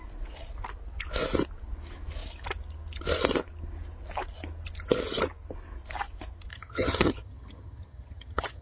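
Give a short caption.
Close-miked eating of juicy watermelon flesh off a metal spoon.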